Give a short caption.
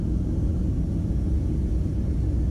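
Steady low rumble inside a jet airliner's cabin as the plane rolls on the ground, with a faint engine whine slowly rising in pitch.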